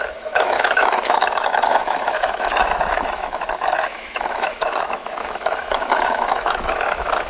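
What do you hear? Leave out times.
A child's small bicycle on training wheels rolling over rough asphalt: a steady rolling noise with many small clicks.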